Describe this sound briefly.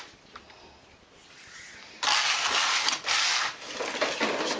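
Domestic knitting machine carriage pushed across the needle bed, knitting rows.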